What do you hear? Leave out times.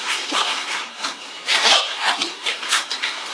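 Latex modelling balloons squeaking and rubbing against each other in an uneven run of squeaks and scrapes, as a long black 260 balloon is pulled down, wrapped over a cluster of twisted balloons and squeezed.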